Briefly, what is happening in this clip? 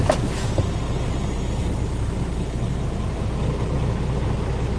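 Scania R450 tractor unit's 13-litre inline-six diesel idling. It is heard at the front of the truck.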